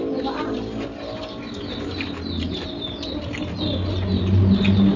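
Close-miked chewing of crispy fried potato, with many small crunches and wet mouth clicks. A low steady hum rises and grows louder about four seconds in.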